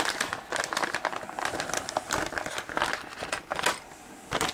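Thin plastic kit parts bag crinkling and crackling as it is handled, with one sharper snap a little under four seconds in.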